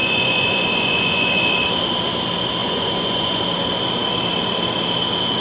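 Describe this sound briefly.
Night chorus of crickets and other insects.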